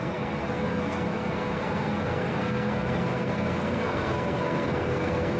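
A Dean Smith & Grace Type 21 heavy-duty lathe running with its 12.5 HP spindle motor turning the faceplate: a steady mechanical hum with a steady whine over it.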